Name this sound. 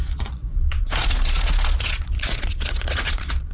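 plastic packaging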